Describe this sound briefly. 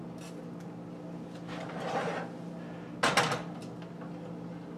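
Stainless steel pot and utensils knocking and clanking at an electric stove.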